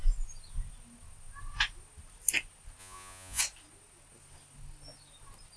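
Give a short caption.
Close-up handling of rubber bands being twisted tight around a small stone-and-wood hatchet: about half a dozen sharp, scattered clicks and taps.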